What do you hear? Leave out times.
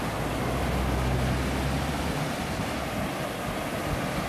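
Small mountain-stream cascade splashing over rock ledges into a shallow pool.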